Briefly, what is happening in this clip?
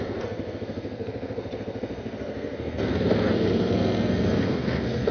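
ATV engines running.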